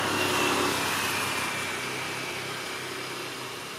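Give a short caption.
A motor vehicle passing by.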